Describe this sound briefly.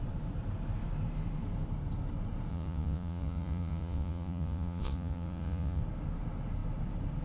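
Steady low rumble of an SUV's engine running, heard from inside the cabin.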